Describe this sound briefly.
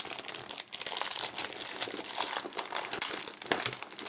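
Foil and plastic toy wrappers crinkling continuously as hands unwrap them, a dense crackle of many small clicks.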